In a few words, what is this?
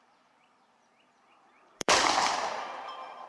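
gunshot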